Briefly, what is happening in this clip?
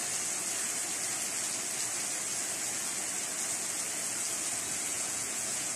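Heavy rain falling steadily on a street, a constant even hiss.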